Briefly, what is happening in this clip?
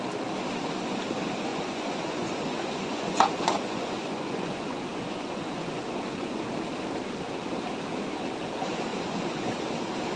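Steady rush of a shallow river flowing over rocks, with scattered sharp clinks and knocks of metal cookware being handled: a steel plate and knife, a portable gas stove and its canister, a frying pan set down.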